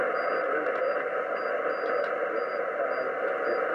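Kenwood TS-450S HF transceiver in upper sideband mode giving out steady shortwave static hiss on an empty channel, with a few faint, short, high-pitched blips.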